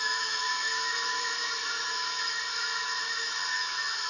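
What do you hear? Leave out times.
Eachine Turbine QX70 micro FPV quadcopter in flight.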